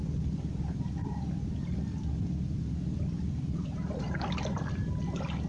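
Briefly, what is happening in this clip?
Water trickling, dripping and splashing around a small wooden fishing boat.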